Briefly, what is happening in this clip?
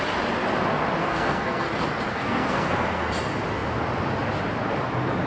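Steady rumbling and rustling street noise, muffled by a jacket pocket with fabric rubbing over the microphone, with a few faint clicks.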